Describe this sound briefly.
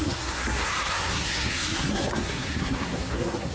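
Wind buffeting the microphone and tyre noise from an e-bike riding along a wet path, with a steady low hum underneath.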